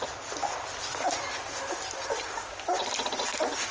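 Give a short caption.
Standard poodle puppies suckling at their mother: a run of small sucking and smacking clicks.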